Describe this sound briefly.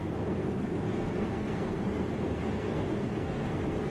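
The jet engines of a Boeing 787-8 airliner running steadily: a loud, even rush with a steady whine.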